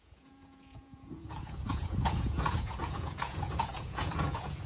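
Horse's hooves clip-clopping on a paved road as it pulls a buggy, starting about one and a half seconds in.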